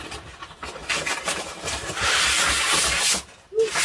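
Rustling and light knocks as something is handled, with a longer rustle lasting about a second near the middle.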